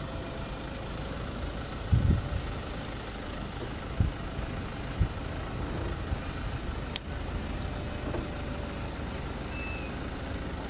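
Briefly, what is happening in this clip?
Off-road 4x4s creeping down a steep muddy slope, with a low engine rumble and occasional thumps.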